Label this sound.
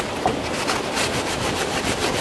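rubbing cloth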